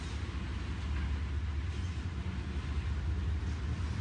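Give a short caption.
GE diesel locomotives rumbling steadily as they shove a long train of loaded crude-oil tank cars slowly past.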